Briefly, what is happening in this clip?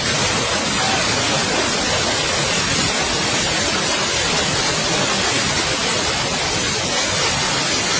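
Steady rush of fast-flowing floodwater, an even, unbroken wash of noise.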